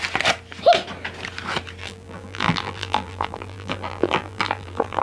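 Plastic packaging crinkling as hands handle and open it, in scattered short crackles and clicks, over a faint steady hum.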